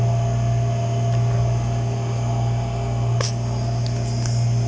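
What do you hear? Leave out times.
A steady low hum, like a machine or mains hum.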